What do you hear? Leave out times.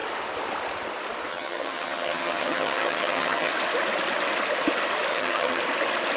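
Mountain stream rushing and splashing over rocks: a steady hiss of water that swells and eases a few times.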